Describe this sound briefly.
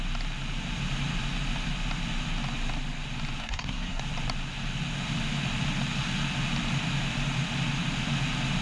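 Microlight trike's rear-mounted engine and pusher propeller running steadily in flight, with wind rushing over the microphone.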